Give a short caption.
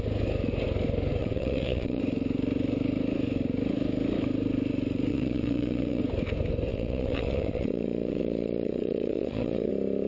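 Enduro dirt bike engine running hard, its pitch climbing and dropping again and again as the rider accelerates and shifts gears, with a few sharp knocks from the bike over rough ground.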